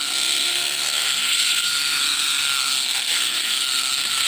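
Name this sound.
dirt bike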